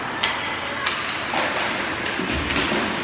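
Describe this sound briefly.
Ice hockey play in a rink: sharp clacks of sticks and puck.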